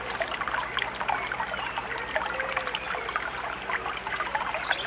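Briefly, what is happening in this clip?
Shallow stream trickling steadily over a stony bed, a continuous rippling wash of running water.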